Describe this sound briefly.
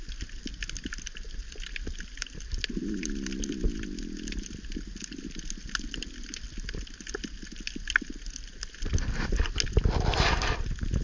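Water movement recorded underwater on a coral reef.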